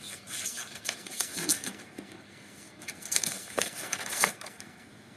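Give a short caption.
Handling noise of unpacking.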